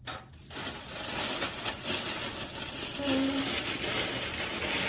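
A single sharp click with a brief high ring just after the start, then steady faint rustling and handling noise.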